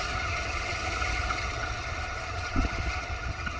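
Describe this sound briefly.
Whitewater rushing and splashing around a kayak running a Class 3 rapid, heard up close from the boat, with a low rumble on the microphone and occasional sharper splashes.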